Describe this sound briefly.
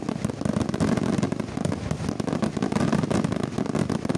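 Professional aerial fireworks shells bursting in a dense, overlapping barrage of bangs and crackles that merge into a continuous rumble.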